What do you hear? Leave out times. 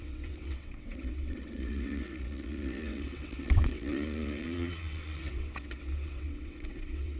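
KTM 200 two-stroke dirt bike engine revving up and down again and again on a wooded trail, over a low rumble, with a couple of sharp knocks, the loudest late on.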